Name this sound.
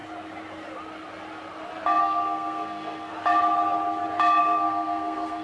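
bell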